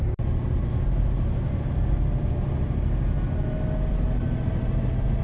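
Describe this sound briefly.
Interior running noise of a diesel railcar in motion: a steady low rumble of engine and wheels, with faint tones that rise slowly as it gathers speed.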